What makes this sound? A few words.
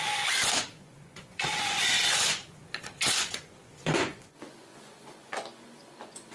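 hand tools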